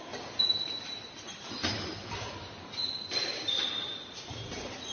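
Badminton rackets striking a shuttlecock about three times, a second or so apart, in an indoor hall, with short shoe squeaks on the court floor between the hits.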